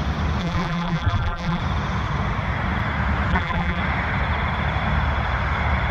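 Steady outdoor night ambience: a low rumble and even hiss, with a faint steady high-pitched tone above them.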